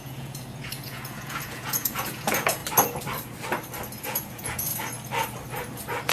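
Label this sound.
dog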